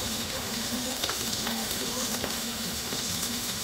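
Oil sizzling and crackling steadily as almond-flour-coated shrimp deep-fry in a stainless steel sauté pan, with a few light clicks of metal tongs against the pan.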